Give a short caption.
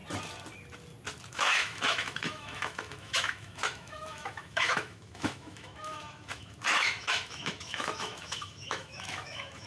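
Small plastic fish bags handled and crinkled, with water poured and splashing, while betta fish are bagged. There are short sharp sounds throughout.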